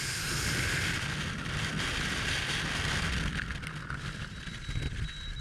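Freefall wind rushing hard over a skydiver's camera microphone. It eases off in the last couple of seconds as the parachute deploys, with a loud burst of flapping as the canopy opens near the end and a run of short high beeps.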